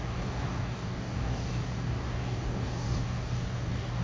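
Newly fledged blue rock thrush chick giving short, thin, high calls about every one and a half seconds, each a quick falling note. A steady low hum runs underneath.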